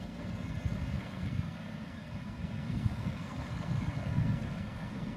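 Street traffic noise: a steady, fluctuating low rumble of passing vehicles.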